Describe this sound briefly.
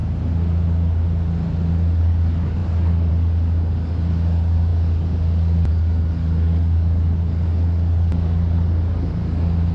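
A sport-fishing boat's engines running steadily while trolling, a deep, even drone, with the rush of the wake and wind behind it.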